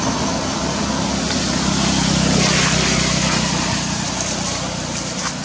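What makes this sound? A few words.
vehicle engine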